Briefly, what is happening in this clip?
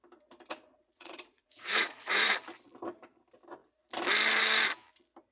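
Ratchet wrench tightening the washing machine motor's mounting bolt to tension the drive belt: bursts of rapid ratchet clicking with metal clinks in between.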